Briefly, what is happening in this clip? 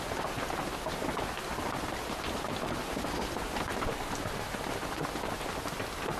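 Wood campfire crackling faintly with scattered small pops.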